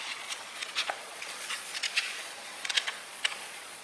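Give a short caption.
Paper pages of a hardcover notebook being flipped through by hand.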